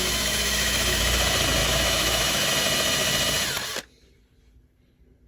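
Power drill with a twist bit boring into stacked plywood, running steadily for about four seconds, then stopping suddenly.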